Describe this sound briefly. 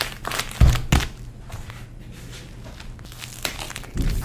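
Gloved hands folding and pressing warm boiled-sugar dough on a silicone baking mat: irregular crinkling and tearing noise as the sugar is worked and pulled off the mat, with a few sharp knocks.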